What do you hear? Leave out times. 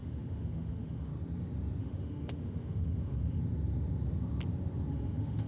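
Car road and engine noise heard from inside the moving vehicle.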